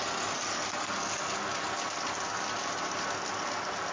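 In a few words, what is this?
sizzling food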